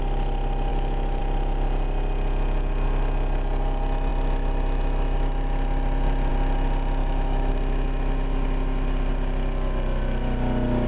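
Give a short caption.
PDi ReGen-X prototype motor-generator running steadily at about 1900 RPM, its rotor and commutator-switched coils giving a steady multi-toned hum and whine. It is running above the critical minimum frequency for ReGen-X operation.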